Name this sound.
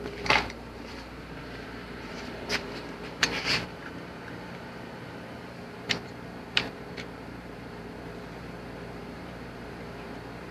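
model train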